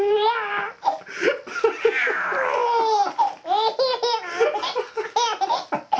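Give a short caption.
A baby laughing hard: long belly laughs and high-pitched squeals in fits, with only brief pauses.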